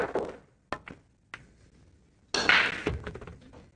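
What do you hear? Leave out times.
Pool balls clacking during play.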